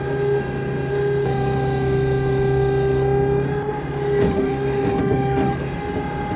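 ERE12E electric mini-excavator's electric motor and hydraulic pump whining steadily as the boom and bucket dig, the tone changing about one and a half seconds in as the controls are worked. Scraping and rustle of soil in the bucket about four and a half to five and a half seconds in.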